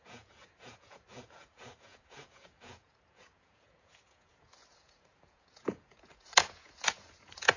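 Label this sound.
hand saw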